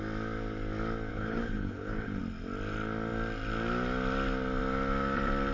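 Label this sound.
motorcycle engine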